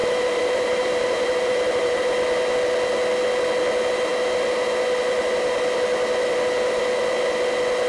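Helicopter in flight, heard from inside the cabin: a loud, steady engine and rotor drone with a constant whine over it.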